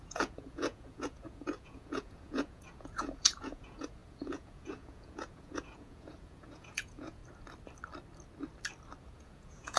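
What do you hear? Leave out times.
Carrot slices being bitten and chewed.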